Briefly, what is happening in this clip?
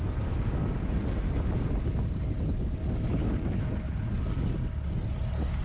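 McCormick-Deering W-4 tractor's four-cylinder petrol/TVO engine running steadily under load while pulling a plough, with a steady whine over a deep rumble and wind on the microphone.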